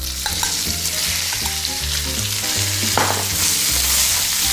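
Minced duck meat sizzling in hot duck fat in a wok, the hiss swelling as the meat goes in and then holding steady. A few sharp clinks against the wok come through the sizzle.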